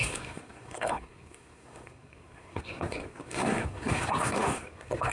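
Water splashing and sloshing in several short bursts, with a few small gurgling drips between them.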